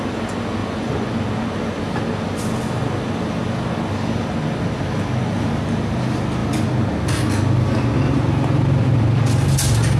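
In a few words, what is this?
rumble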